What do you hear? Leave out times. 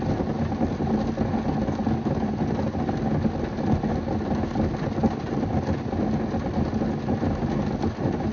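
Heavy rain drumming on a car's roof and windows, heard from inside the car: a dense, steady patter of drops with no let-up.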